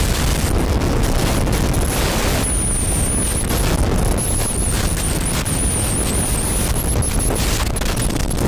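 Wind buffeting hard on the microphone of a phone held at the handlebars of a motorcycle riding at about 80 to 90 km/h, a steady loud rush that covers the engine and road noise. A thin, high wavering whistle rises out of it from about two seconds in to about eight.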